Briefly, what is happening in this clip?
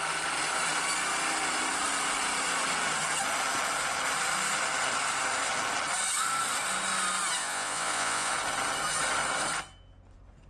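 Hilti SCM 22-A cordless metal-cutting circular saw cutting through two 32 mm rebars laid together: a loud, steady grinding whine of the blade under load.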